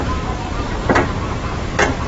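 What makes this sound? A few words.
hand tool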